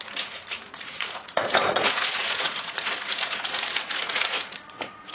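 Thin plastic bag crinkling and rustling as lemongrass stalks are pulled out of it. It gets louder about one and a half seconds in and dies down near the end.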